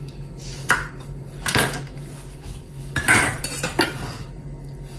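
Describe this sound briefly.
Kitchen knife cutting tomato and onion on a plastic cutting board.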